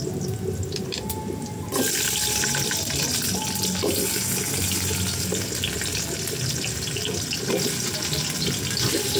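Cassava pieces dropped into hot oil and browned garlic in a wok, sizzling with a loud, steady hiss that starts suddenly about one and a half seconds in. Before that, only a faint crackle of the garlic frying.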